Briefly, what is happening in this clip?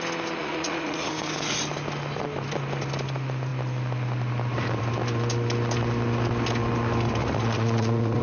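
Citroën Saxo VTS's 1.6-litre four-cylinder engine heard from inside the cabin at track speed.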